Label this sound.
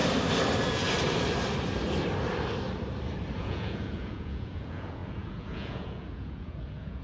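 jet airliner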